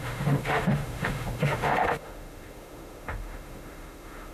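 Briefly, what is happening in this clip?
Hands and a paintbrush working inside a fibreglass boat locker.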